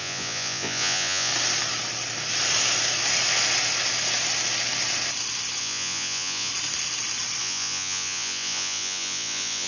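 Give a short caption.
Hanger steak sizzling steadily as it sears in a hot cast-iron skillet with garlic cloves.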